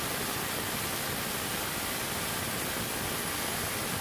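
Parkside PBH 1500 F6 SDS-Plus hammer drill hammer-drilling into a concrete wall at full speed, running loud and steady.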